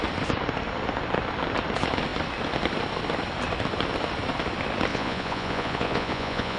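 Steady rain falling on the tarp overhead and the surrounding rainforest leaves, a dense even hiss with scattered drop ticks.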